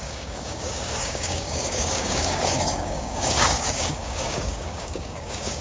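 Footsteps and a dog's paws rustling through dry fallen leaves, with a plastic bag crinkling close up about three and a half seconds in.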